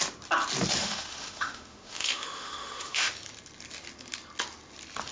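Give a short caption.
Cooked king crab legs being cracked and pulled apart by hand, with the crinkle of thin plastic food gloves and the crunch and tearing of the shell in scattered bursts.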